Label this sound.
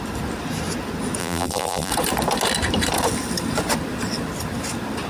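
printer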